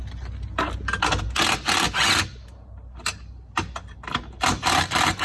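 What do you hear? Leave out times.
Socket ratchet wrench clicking in two series of short strokes, each ending in three loud ones, as 10 mm bolts are backed out of the controller bracket.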